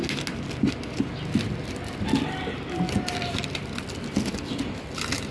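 Scissors snipping through thin black plastic wrapping on a cardboard box, with irregular crinkles and sharp clicks as the plastic is cut and handled.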